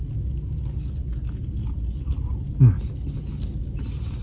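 A man chewing a mouthful of fried chicken sandwich, with one short, loud, falling 'mmm' about two and a half seconds in, over a low steady rumble in the car.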